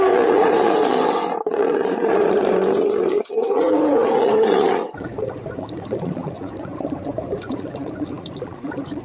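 Hippopotamus bellowing in three long, loud calls with brief breaks between them. About four and a half seconds in, the calls give way to a much quieter crackling hiss with a low steady hum.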